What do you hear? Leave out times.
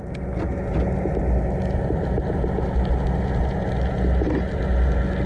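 Steady low rushing rumble of water flowing past a GoPro housing towed underwater.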